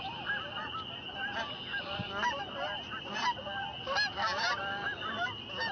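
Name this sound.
geese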